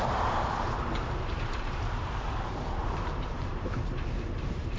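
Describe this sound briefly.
Wind buffeting the microphone and the steady low rumble of a bicycle riding along an asphalt road.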